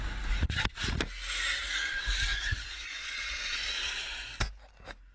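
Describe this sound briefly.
Motorcycle engine running at road speed with wind noise.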